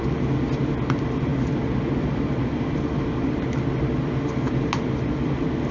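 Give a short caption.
Blower of a homemade laminar flow hood running with a steady hum. Faint clicks and crinkles from a plastic petri dish being handled and sealed with parafilm.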